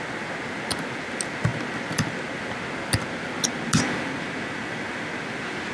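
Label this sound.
computer keyboard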